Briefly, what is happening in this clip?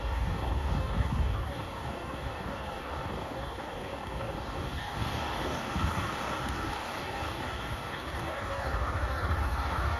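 An engine running steadily at low revs.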